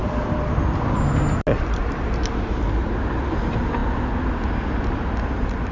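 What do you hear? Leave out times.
City street ambience: a steady rumble of passing traffic.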